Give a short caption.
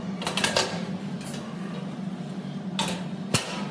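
White sheet-metal panels of a supermarket shelving rack being handled and fitted into slotted steel uprights.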